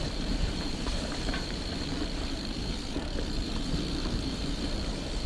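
Gravel bike rolling along a dirt forest trail, picked up by a bike-mounted action camera: a steady rumble of tyres on soil and wind across the microphone, with a few faint clicks of grit under the tyres. A thin steady high-pitched buzz runs over it and stops just at the end.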